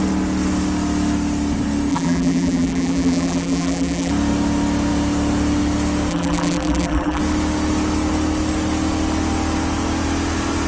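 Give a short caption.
Race-prepared Camaro's LT1 V8 running hard, heard from inside the cockpit. The engine note rises and falls several times with throttle and gearing as the car laps the track.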